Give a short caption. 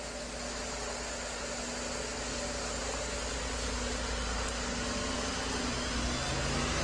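Steady rush of wind and rain, with gusts buffeting the microphone, growing slightly louder.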